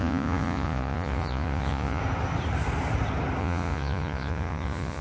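Vehicle noise: a steady low rumble with a hum that fades out about two seconds in, and a few short, faint bird chirps.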